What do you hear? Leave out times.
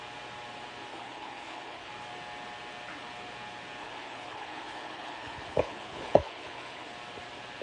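Cordless hair clipper running with a steady, faint hum.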